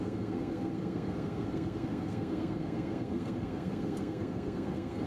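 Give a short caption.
Steady cabin noise inside a Boeing 777-200ER descending on approach: an even roar of airflow and GE90 engines, heard from a window seat over the wing, with a faint high whine on top.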